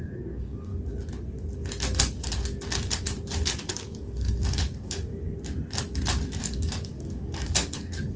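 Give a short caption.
Plastic 3x3 Rubik's cube being turned fast in the hands during a timed solve.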